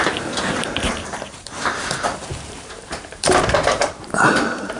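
Irregular scrapes, knocks and rustles of a Suzuki DF4 outboard's powerhead being worked loose and lifted off its lower housing by hand. There are louder bursts a bit over three seconds in and again about a second later.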